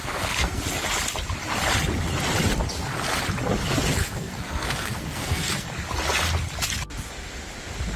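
Gusty storm wind buffeting the microphone: a rushing, rumbling noise that surges and eases every second or so. Near the end it breaks off abruptly and a lighter rush of wind follows.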